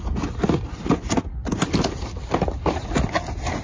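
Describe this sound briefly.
A small cardboard box being opened by hand: irregular clicks, scrapes and paper rustling as the lid comes up and the packing sheet is handled.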